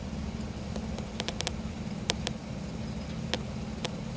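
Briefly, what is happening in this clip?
A vehicle engine idling steadily.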